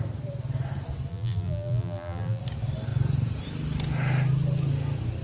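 Outdoor ambience: a steady high-pitched insect drone under a low rumble that swells and fades twice, with a few faint clicks.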